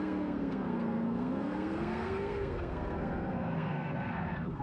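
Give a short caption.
Drift car's engine revving up and down over and over through a drift run, heard from inside the cockpit.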